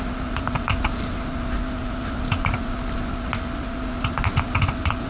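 Computer keyboard keys clicking in short, scattered presses, about a dozen in all, with a faint steady hum underneath.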